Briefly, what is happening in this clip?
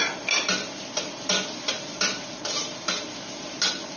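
Metal spatula scraping and knocking against a steel wok in quick, uneven strokes.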